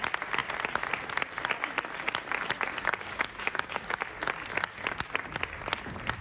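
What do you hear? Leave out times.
Theatre audience applauding, a dense, even clapping that holds steady.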